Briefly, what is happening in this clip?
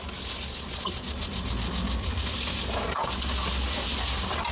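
Tap water running onto stainless steel plates and bowls as they are hand-rinsed in a steel sink, with frequent metallic clinks of the steel dishes knocking together.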